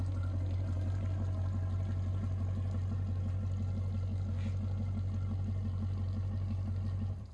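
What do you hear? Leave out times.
Boat's inboard V8 engine idling steadily on the trailer with water and pink antifreeze splashing out of its exhaust as it draws antifreeze through the cooling system for winterization.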